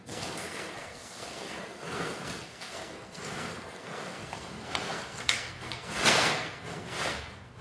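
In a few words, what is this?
packing foam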